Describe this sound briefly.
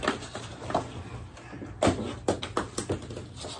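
Small plastic balls bouncing on a hardwood floor, with scattered sharp knocks and scuffs of people moving about.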